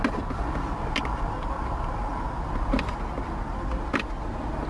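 A few sharp clicks, about a second or two apart, of interior trim and controls in a 2023 Porsche 911 Turbo S Convertible's cabin being pressed and handled, over a steady low hum.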